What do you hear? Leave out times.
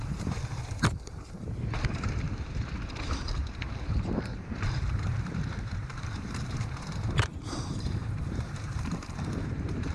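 Mountain bike riding fast down a dirt singletrack, with wind buffeting the action camera's microphone and the bike rattling over the rough ground.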